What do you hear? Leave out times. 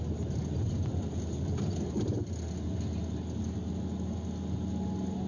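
Steady rumble of engine and road noise inside a moving road vehicle.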